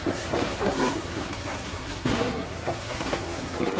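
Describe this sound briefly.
Fireworks and firecrackers going off without a break: a dense, continuous crackle of many overlapping bangs.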